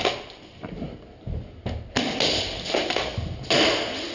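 A few sharp, separate knocks and cracks. About three quarters of the way through comes a louder crack with a hissing tail that dies away slowly in the echo of a large hall.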